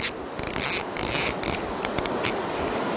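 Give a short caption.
Fly reel and line being worked by hand to bring in a hooked trout, giving irregular scratchy clicks and rustles, over the steady rush of river water.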